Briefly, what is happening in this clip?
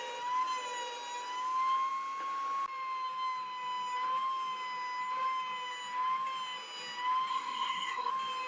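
Table-mounted router running a high, steady whine as a bearing-guided profile bit cuts the edge of a wooden ring, the pitch dipping and wavering slightly under load as the wood is fed around.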